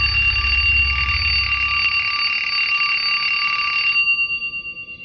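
Alarm clock ringing: a continuous metallic bell ring that starts suddenly, stops about four seconds in and rings away over the next second. A low hum fades out beneath it in the first two seconds.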